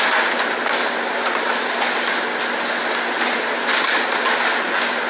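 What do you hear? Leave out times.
Irregular soft clicks and smacks of a small hybrid cat eating meat from a bowl beside the keeper's hand, over a steady machine hum and hiss in the room.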